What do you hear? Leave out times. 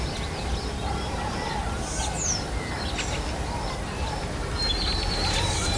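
Wild birds calling.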